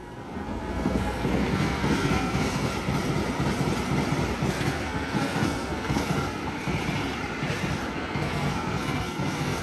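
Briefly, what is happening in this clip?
Freight train approaching and passing at speed.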